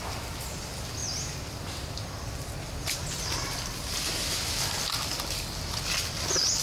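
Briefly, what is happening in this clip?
Forest ambience.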